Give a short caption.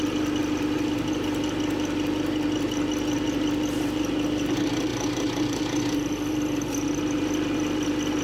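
Workshop background noise with a few short clicks and knocks.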